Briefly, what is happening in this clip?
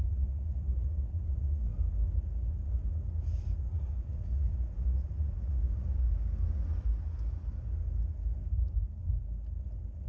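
Wind buffeting the microphone of a bike-mounted action camera on a road bike: a steady low rumble.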